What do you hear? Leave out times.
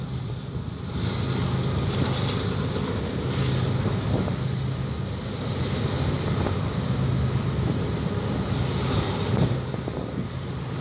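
Freight cars of a long train rolling past close by: a steady rumble and hiss of steel wheels on the rails.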